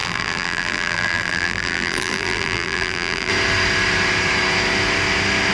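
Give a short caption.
Steady hum of running factory machinery, with several held tones that swell and fade now and then.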